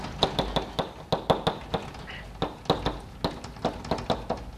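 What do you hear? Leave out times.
Chalk tapping and scraping on a blackboard as capital letters are written.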